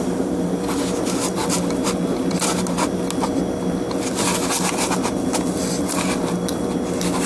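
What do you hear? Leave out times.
Lionel O-gauge model trains running on a layout: faint irregular clicking and rattling of the trains on the track over a steady electrical hum.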